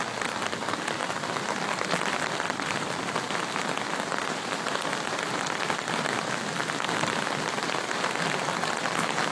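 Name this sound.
rain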